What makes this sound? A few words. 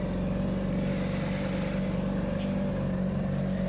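outboard motor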